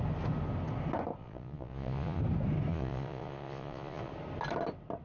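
Diesel truck engine idling with a steady low hum, broken by a sharp knock about a second in and a quick couple of knocks near the end.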